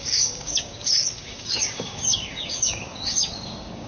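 Long-tailed macaque giving a rapid series of shrill squeals, each falling in pitch, about two a second.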